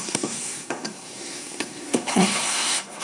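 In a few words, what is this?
drill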